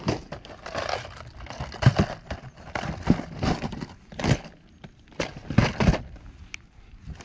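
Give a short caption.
Plastic tackle boxes clattering and rustling as they are handled in a boat's deck storage hatch, in an uneven run of knocks and scrapes.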